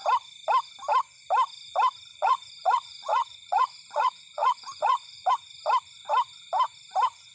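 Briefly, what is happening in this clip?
White-breasted waterhen calling.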